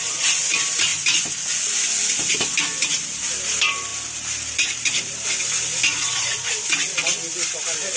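Fried rice being stir-fried in a large wok: a metal spatula scrapes and clanks against the pan in irregular strikes about once a second over a steady sizzling hiss.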